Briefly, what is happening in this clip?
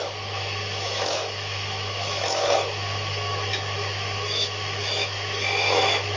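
Wood lathe turning a wooden spindle while a flat chisel cuts into it: a continuous rasping, scraping cut that swells and eases as the tool is pressed in and moved along. A steady low hum runs underneath.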